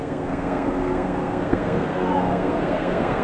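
Steady murmur of a football stadium crowd, with a few faint shouts rising out of it in the second half.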